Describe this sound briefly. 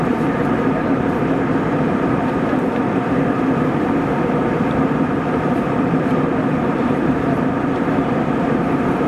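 Steady cabin noise of an Airbus A320 airliner in flight: a constant engine drone and rush of air, with a few steady hum tones running through it.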